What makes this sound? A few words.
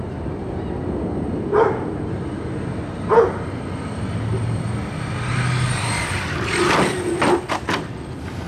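dog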